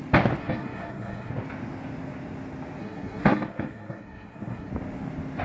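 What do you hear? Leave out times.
Aerial fireworks shells bursting.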